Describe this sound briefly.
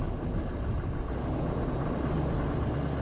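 Chevrolet pickup truck rolling slowly over at ground level, its engine running with a low, steady hum under tyre noise. The sound grows louder as the truck comes close.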